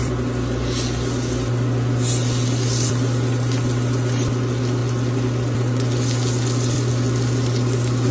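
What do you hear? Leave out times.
Batter-coated thin slices of Korean radish frying in oil in a pan: a steady sizzle with scattered small pops, over a steady low hum.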